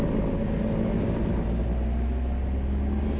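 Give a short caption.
Racing kart engine accelerating hard out of a slow corner.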